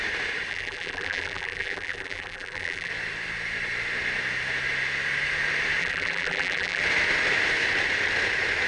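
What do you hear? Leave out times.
Wind and road noise rushing over a camera mounted outside a moving 1962 Triumph Herald 1200, with the car's small four-cylinder engine faintly heard rising in pitch several times as it pulls away through the gears. A few sharp clicks.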